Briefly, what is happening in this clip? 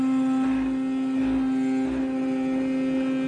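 CNC vibration-knife cutting machine running while it cuts car-mat material: a steady electric hum with one strong pitch and several overtones above it.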